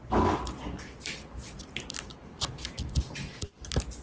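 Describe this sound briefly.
Scattered light clicks and taps of small objects being handled, irregular and unevenly spaced.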